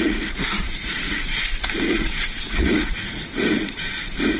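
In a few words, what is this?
breathing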